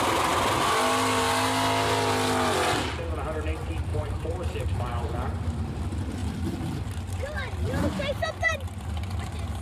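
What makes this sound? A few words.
race car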